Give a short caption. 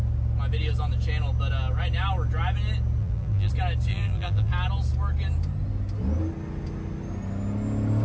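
Cabin sound of a 1993 Chevy truck's supercharged GM LT5 crate V8 cruising on the highway with a steady low drone.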